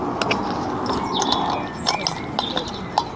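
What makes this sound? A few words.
cooking gear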